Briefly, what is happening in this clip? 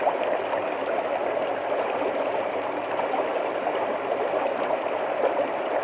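A shallow stream running over rocks, a steady babble of water with no breaks.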